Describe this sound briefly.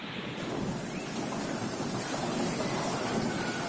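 Heavy rain and wind of a whirlwind storm, a dense steady rushing noise.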